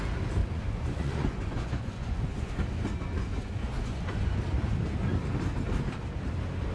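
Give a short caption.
Freight train of insulated juice boxcars rolling past close by: a loud, steady rumble with the clickety-clack of steel wheels over the rail joints.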